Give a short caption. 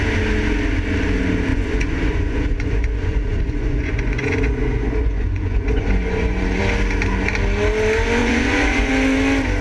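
Volvo 850 race car's five-cylinder engine heard from inside the stripped cabin, pulling hard with the pitch climbing through the revs and dropping at each gear change, several times over, along with road and wind noise.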